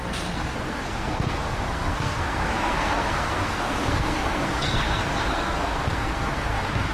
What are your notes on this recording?
men playing basketball late in the evening. a different group talking nearby. (sony d50)